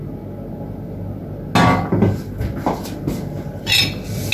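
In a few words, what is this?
baking pan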